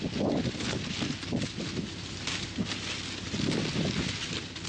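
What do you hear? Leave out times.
Dry corn leaves and stalks rustling as someone pushes through a cornfield on foot.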